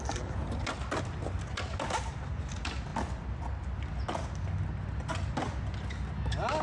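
Skateboard rolling on concrete: a steady low wheel rumble with scattered sharp clicks. A short voice exclamation comes near the end.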